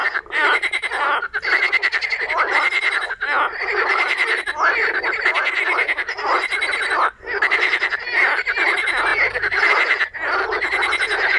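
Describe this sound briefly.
A chorus of many frogs croaking at once, dense and unbroken, with overlapping rapid pulsing calls.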